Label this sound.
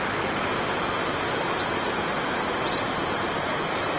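bird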